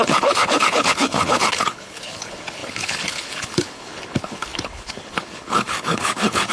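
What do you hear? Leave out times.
Hand saw cutting wood with quick, even back-and-forth strokes.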